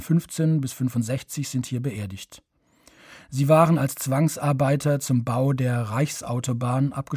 herleshausen - sowjetischer soldatenfriedhof
Produktion: Deutschlandradio Kultur/Norddeutscher Rundfunk 2009
16 August 2009, 22:24